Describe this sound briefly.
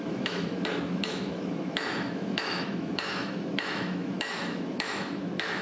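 Hammer blows on a steel punch held on a red-hot 1045 steel block on the anvil, driving the eye of a hammer head.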